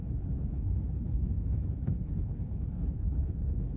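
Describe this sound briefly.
Car driving on a paved road, heard from inside the cabin: a steady low rumble of road and engine noise.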